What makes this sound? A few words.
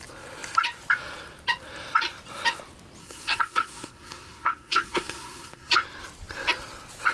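animal calls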